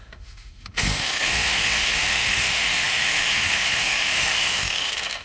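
Cordless ratchet running steadily for about four and a half seconds, spinning out the E10 bolt on a turbo oil feed line; it starts suddenly about a second in and cuts off near the end.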